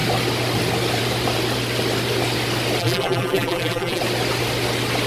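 Tank water running steadily, a trickling, pouring sound of the kind made by an aquarium filter's return flow, over a steady low hum.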